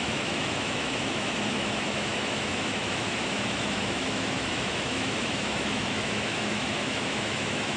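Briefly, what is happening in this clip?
Steady rushing of a swollen, muddy stream running high after a flood, with water spilling over low weirs.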